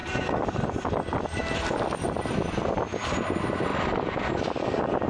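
Vehicle noise heard from inside a car following a Mack LEU garbage truck as it drives off ahead, with frequent short knocks and rattles over a steady rumble.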